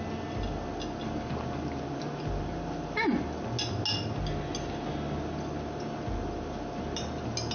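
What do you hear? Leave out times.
Sipping an iced milk tea through a straw from a glass, with a few light clicks of ice against the glass.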